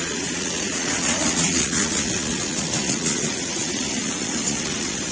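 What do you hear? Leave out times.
Freight train rolling past, a loud, steady rumble and rushing noise.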